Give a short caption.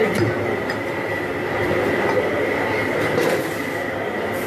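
Heavy meat cleaver chopping goat meat on a wooden log block.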